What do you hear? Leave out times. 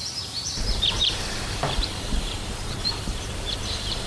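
Birds chirping in short high calls over outdoor background noise.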